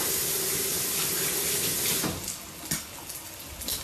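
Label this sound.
water tap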